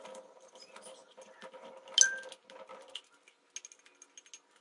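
A knife stirring sticky slime in a glass bowl: soft scraping and small taps, with one sharp clink of the blade on the glass about two seconds in that rings briefly.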